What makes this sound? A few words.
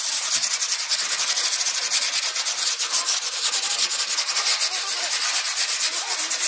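sandpaper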